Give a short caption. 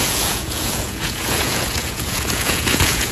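Plastic bags crinkling and rustling in irregular bursts as they are handled and shifted.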